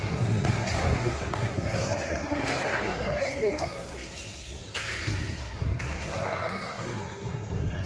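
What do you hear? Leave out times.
A basketball bouncing on a wooden court floor in a large sports hall during a game, mixed with the voices of players and spectators calling out.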